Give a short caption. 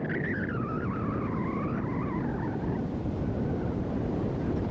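Wind buffeting the microphone over the rush of water from a moving boat.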